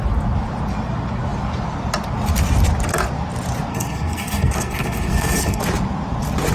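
A few short clicks and taps of metal kitchen tongs picking up food from a foil tray and plate, the loudest about two and a half seconds in, over a low steady rumble.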